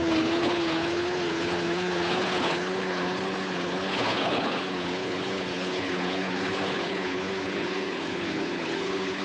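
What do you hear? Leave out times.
Outboard motors of a group of small landing boats and inflatable assault boats running at full speed, a steady multi-pitched engine drone that wavers slightly.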